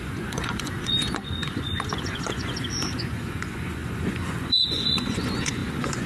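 Scattered short high-pitched squeaks and light knocks over a steady background din, with one loud, brief squeak about four and a half seconds in.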